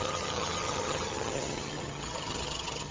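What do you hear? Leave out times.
Diesel tractor engines running steadily under heavy load, a Farmtrac 60 towing a Kubota MU5501 and its loaded trolley.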